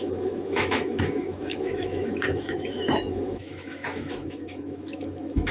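A kitchen knife cutting through a soft roll of boiled salo on a ceramic plate, with a few sharp clicks as the blade and the pieces touch the plate, over a low steady hum.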